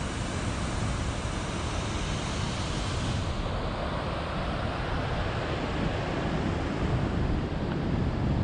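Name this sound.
wind noise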